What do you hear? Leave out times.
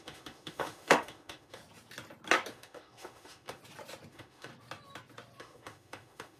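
Light clicking and knocking as a wooden twin-screw vise's acme threaded rods are turned by hand.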